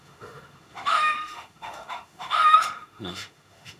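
Chickens calling twice, each call about half a second long, about a second and a half apart.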